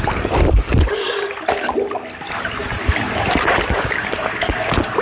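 Bathtub water splashing and sloshing as a dinosaur hand puppet is moved through it, with two heavy thumps about half a second in and scattered small splashes and drips after.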